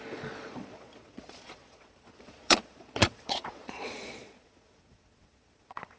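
Camera shutter clicking three times in quick succession, about half a second apart, a little before the middle, with a faint short rustle just after.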